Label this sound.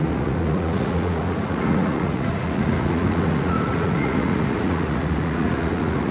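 metro train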